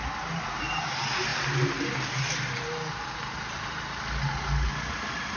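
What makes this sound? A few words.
vehicle engine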